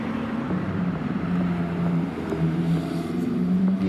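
A Ferrari F430's V8 engine running as the car drives along the street, its note shifting slightly in pitch.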